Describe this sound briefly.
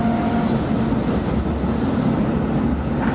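Interior sound of an M29 tram running: a steady hum of the traction motors and wheels on the rails.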